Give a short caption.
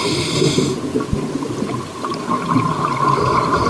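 Scuba diver breathing through a regulator underwater.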